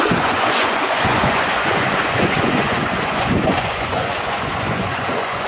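Steady wind noise on the microphone over water rushing and lapping along a boat's hull under sail.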